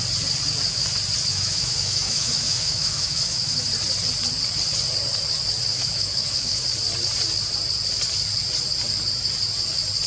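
Insects droning steadily in a high, unbroken pitch, with a low steady rumble underneath.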